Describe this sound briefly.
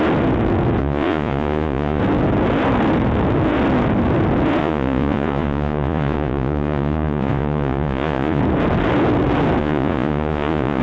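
Motocross bike engine running loud and steady while the bike rides the track, heard close up from a camera mounted on the bike, with wind on the microphone.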